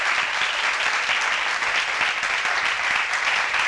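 Audience applauding steadily: many people clapping at the end of a lecture.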